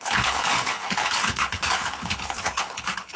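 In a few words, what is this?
dog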